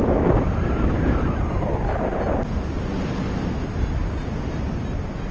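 Wind buffeting the microphone of a paraglider pilot's camera in flight: a steady low rushing of airflow, with some wavering higher tones in the first half.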